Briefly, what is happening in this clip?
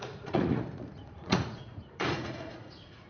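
A few knocks and rattling clatters from the metal livestock trailer and pen hurdles as sheep are handled.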